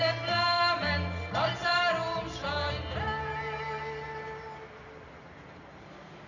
Rynek Kościuszki, Białystok, Poland - Wschód Kultury - Inny Wymiar 2018 cz.5
30 August 2018